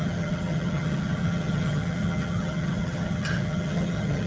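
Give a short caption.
Steady low mechanical hum that holds even throughout, with a strong low drone under a wider haze.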